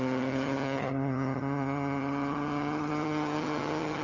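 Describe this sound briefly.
BMW M3's twin-turbo inline-six running hard around a race track, its pitch climbing steadily through each gear and dropping sharply at each manual gear change, several times over.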